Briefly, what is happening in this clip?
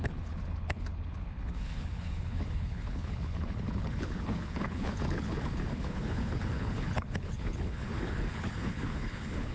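Wind buffeting the microphone as a Trek Roscoe hardtail mountain bike is ridden along a dirt trail, a steady low rumble with the noise of tyres on dirt and a few sharp knocks from the bike over rough ground.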